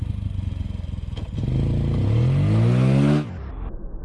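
Honda ATV engine running, then revving up with a rising pitch as the quad accelerates into a mud puddle. About three and a half seconds in the sound cuts off suddenly and gives way to a low, muffled rumble.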